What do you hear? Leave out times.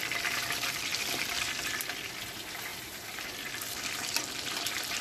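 Chicken pieces sizzling and crackling in hot frying oil in an enamelled cast-iron pot, a dense steady hiss that swells and eases as the pieces are moved and lifted out.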